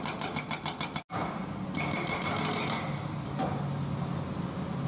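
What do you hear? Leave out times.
Hydraulic breaker on a Kobelco SK200 excavator hammering into the road surface in runs of rapid, even blows that stop and start, over the excavator's engine.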